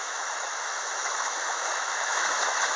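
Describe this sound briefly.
Shallow river water rushing and splashing over rocks in riffles.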